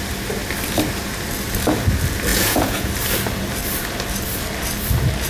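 Pearl barley poured into a frying pan of hot bacon fat and onion, the fat sizzling steadily with a few light clicks. This is the toasting stage that seals the grains so they stay separate.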